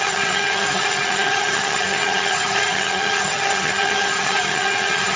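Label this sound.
CNC mill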